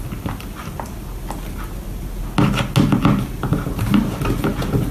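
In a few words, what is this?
screwdriver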